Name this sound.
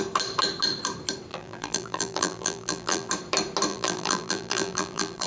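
stirring rod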